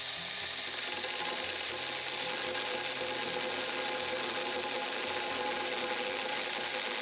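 A Saker mini battery-powered electric chainsaw with a 6-inch bar starts abruptly and cuts steadily into a round pressure-treated wooden post. The motor runs under load with a steady whine as the chain chews through the wood.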